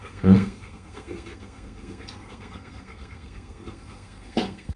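Rottweiler puppy panting and breathing close up as it is petted. A brief louder sound comes about half a second in, and a sharp click comes near the end.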